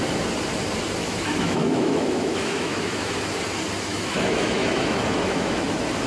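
Industrial textile drying machine running on a factory floor: a loud, steady mechanical din whose level shifts slightly a few times.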